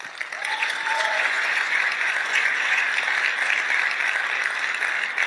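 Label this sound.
audience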